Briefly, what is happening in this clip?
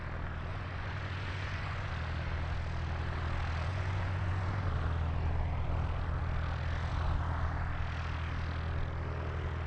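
Rutan Long-EZ's piston engine and rear-mounted pusher propeller at takeoff power as the plane lifts off and climbs away.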